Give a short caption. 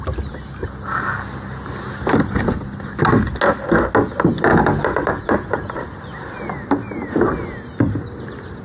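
Scattered knocks and splashes as a hooked common carp is brought alongside a kayak and lifted out of the water by hand.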